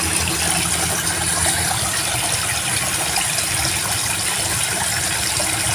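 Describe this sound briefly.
Steady trickle of water running in a small ditch.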